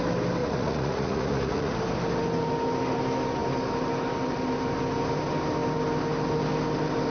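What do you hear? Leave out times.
Large forklift's engine running under load as it drives a lumber load into a shipping container.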